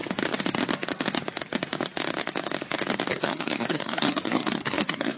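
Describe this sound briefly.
Aerial fireworks display going off in a dense barrage.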